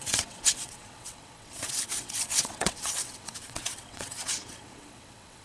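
A stack of baseball cards being flipped and slid through the hands, a run of quick papery flicks and rustles that stops about a second before the end.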